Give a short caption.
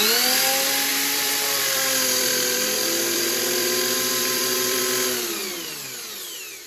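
Corded electric drill spinning a Roots-type car supercharger by its pulley bolt.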